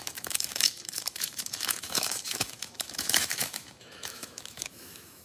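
Foil wrapper of a Topps Finest baseball card pack crinkling as it is handled and the cards are worked out of it, a dense run of crackles that thins out near the end.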